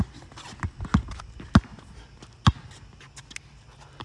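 Basketball dribbled on an outdoor asphalt court: a handful of sharp, unevenly spaced bounces, the last loud one a little under three seconds in.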